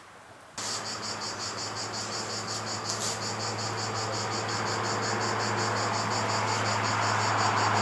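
A chorus of insects chirping in a fast, even pulse. It cuts in abruptly about half a second in, over a low steady hum and a hiss that grows louder toward the end.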